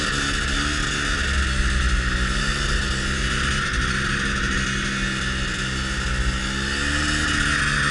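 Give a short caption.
Snowmobile engine running under way.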